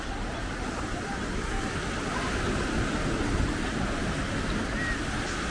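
Steady seaside noise of ocean surf washing, with wind on the microphone.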